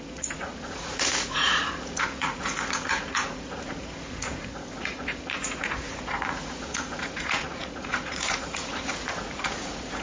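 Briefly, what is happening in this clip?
Small plastic game pieces clicking and tapping against each other and the tabletop as they are picked up with magnet-tipped wands.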